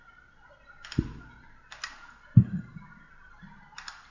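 Computer mouse clicking a few separate times, with two soft low thumps about a second and two and a half seconds in.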